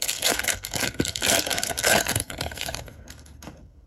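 Foil Pokémon booster pack wrapper being torn open by hand and crinkled, crackling densely for about three seconds and then trailing off into a few faint rustles.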